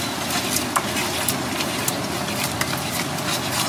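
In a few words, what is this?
fork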